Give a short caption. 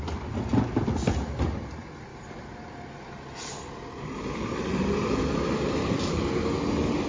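Lodal split-body side loader garbage truck.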